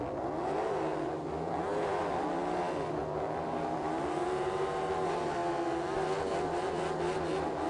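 A KTM 1290 Super Duke R Evo V-twin road bike and a KTM MotoGP bike's 1-litre V4 doing burnouts. The engines are held at high revs that waver up and down as the rear tyres spin against the tarmac.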